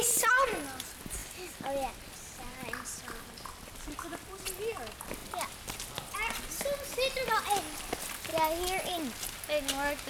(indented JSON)
{
  "title": "Onderdoorgang Coöperatiehof, Amsterdam, Nederland - Onderdoorgang/ Passage",
  "date": "2013-09-10 15:00:00",
  "description": "(description in English below)\nDe onderdoorgang naar dit hofje is de perfecte plek om, zeker als kind zijnde, je gil kwaliteiten eens goed in te zetten...\nThe passage to the courtyard is the perfect place, especially for children, to show of your screaming qualities...",
  "latitude": "52.35",
  "longitude": "4.90",
  "altitude": "6",
  "timezone": "Europe/Amsterdam"
}